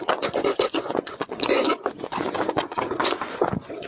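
Close-miked wet chewing of a mouthful of soft jelly pieces, with quick irregular sticky smacks and clicks of the mouth.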